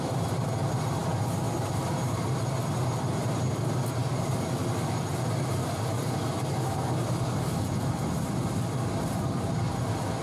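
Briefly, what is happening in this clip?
Steady drone of a Wings Air ATR 72 turboprop's engine running on the apron, an even hum that holds without a break.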